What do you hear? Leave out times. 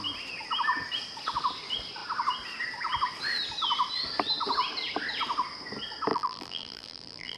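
Forest birds chirping in a busy, repeating chorus of short notes, over a steady high-pitched insect drone, with a few sharp clicks.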